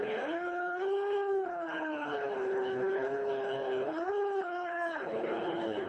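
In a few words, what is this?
dog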